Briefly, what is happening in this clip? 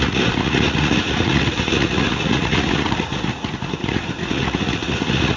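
Ground fountain firework spraying sparks.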